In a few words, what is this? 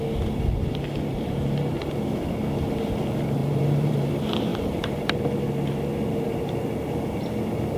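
rumble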